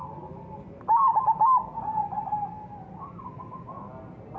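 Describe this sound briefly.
Crossbred zebra dove (perkutut) cooing.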